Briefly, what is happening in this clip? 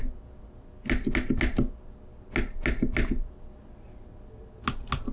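Mechanical keyboard keys being pressed.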